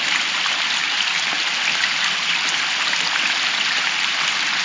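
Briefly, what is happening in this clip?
Steady rain falling on a lake's surface: a dense, even hiss dotted with many sharper individual drop hits.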